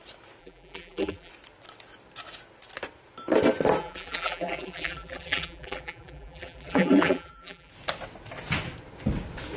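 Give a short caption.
Paper rustling and small handling clicks as a printed transfer sheet is wrapped around a bone china mug.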